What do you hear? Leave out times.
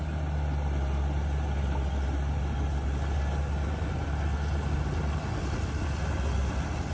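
Diesel engines of heavy road-building machinery (a bulldozer and trucks) running steadily under work, their pitch stepping up and down now and then.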